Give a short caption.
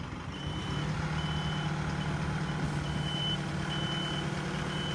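Truck-mounted Novarini Supermidicar waste compactor body tipping to unload.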